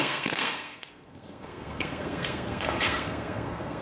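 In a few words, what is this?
impact wrench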